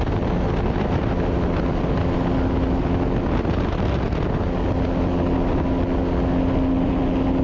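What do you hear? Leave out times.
Open-cockpit flex-wing microlight trike in flight: its engine drones steadily under heavy wind noise on the microphone.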